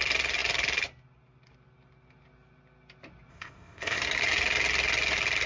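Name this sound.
power wrench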